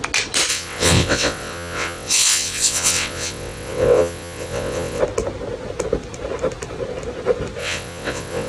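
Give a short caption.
A few sharp clicks and knocks as pens are handled and set down on the planner.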